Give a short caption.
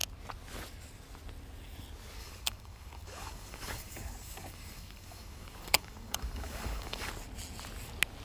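Wind rumbling on the camera microphone, with a few sharp clicks and taps from handling of the gear.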